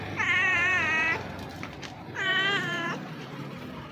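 Domestic cat meowing twice, each meow about a second long with a wavering pitch.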